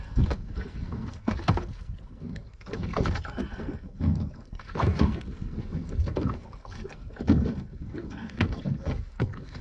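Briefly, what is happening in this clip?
Water slopping and slapping irregularly against the hull of a small wooden boat on a choppy sea, with low rumbling and knocks throughout.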